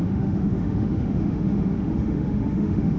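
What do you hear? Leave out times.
A Boeing 737-800's CFM56-7B engines and airframe heard from inside the cabin over the wing during the landing roll.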